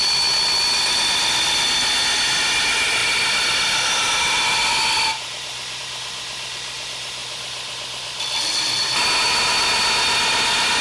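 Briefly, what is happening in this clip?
Belt grinder running with a steel knife blade pressed to the moving abrasive belt to grind its bevel.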